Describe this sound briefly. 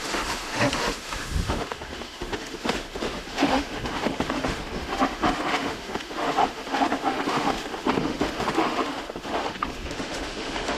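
Mountain bike rolling over a rough trail: tyres on stones and the frame and chain rattling with many small knocks, with wind on the microphone.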